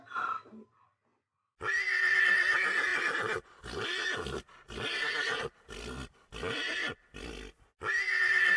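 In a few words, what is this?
donkey, horse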